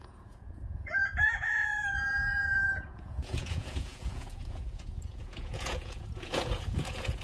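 A rooster crows once, about half a second in: a short rising start, then a long held note lasting about two seconds. After it comes a stretch of irregular rustling and crackling noise.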